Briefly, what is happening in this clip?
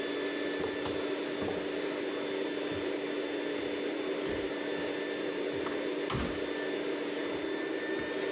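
Canister vacuum cleaner running at full speed, a steady hum with a high whine over it, picked up through its hose and floor wand. A few brief knocks come through.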